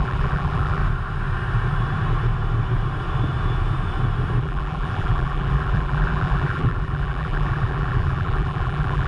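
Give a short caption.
Steady cockpit noise of a Eurofighter Typhoon in flight, heard inside the canopy: its twin Eurojet EJ200 turbofans and the rush of air, with a deep low rumble. A faint high whine rises and falls a few times.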